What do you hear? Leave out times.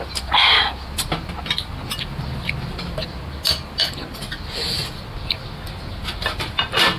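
A metal spoon clinking and scraping against glass and ceramic bowls during a meal.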